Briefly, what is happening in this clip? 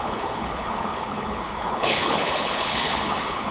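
Several air-resistance rowing machines in use at once, their flywheel fans whirring in a steady rushing noise that swells with the strokes.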